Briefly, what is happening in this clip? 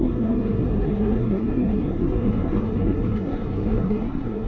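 2021 Aprilia Tuono V4 engine through an SC Project SC1-R slip-on exhaust under way, its pitch rising and falling with the throttle.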